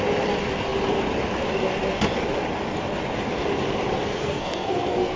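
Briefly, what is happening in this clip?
Tri-ang Hornby model freight train running on the track, heard from a wagon within the train: a steady motor hum with the rattle of the wheels over the rails.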